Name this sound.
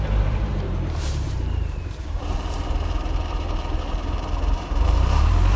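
skidder engine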